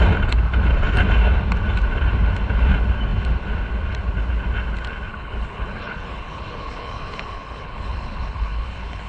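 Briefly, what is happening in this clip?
Motorcycle riding on wet streets: engine and wind noise, with the engine note audible over the rush.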